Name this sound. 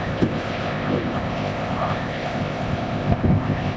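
passenger train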